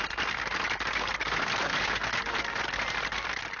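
Audience applause: many hands clapping steadily, easing off slightly just before the end.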